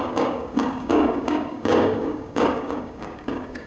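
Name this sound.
chalk chewing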